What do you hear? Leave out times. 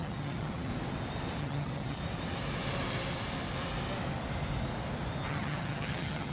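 Wind buffeting the microphone in a steady low rumble, with the faint, wavering whine of a DJI F450 quadcopter's E300 motors and propellers changing speed as it flies.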